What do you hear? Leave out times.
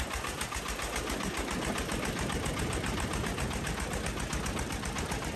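Diesel engine of a sand-loaded công nông three-wheeled dump truck running under load with a rapid, even exhaust beat as it drives along. The loudness dips and swells a few times as it moves.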